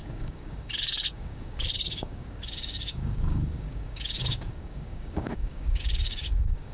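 Crested tit giving its purring, rolling trill call: six short trills about a second apart. A single sharp click comes about five seconds in.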